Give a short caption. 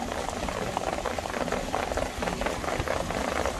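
A vehicle's engine running and road and wind noise, heard from inside the starter car as it drives along the racetrack.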